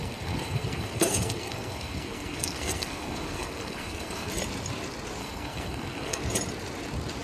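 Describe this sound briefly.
Bicycles rolling on wet asphalt: steady tyre and wind noise with occasional light clinks and rattles from the bike.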